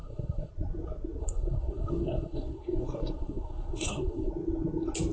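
Two sharp computer mouse clicks about a second apart near the end, over a faint steady low hum.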